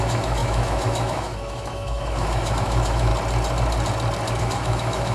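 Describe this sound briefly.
Electric sewing machine running steadily as it stitches an appliqué edge around curves.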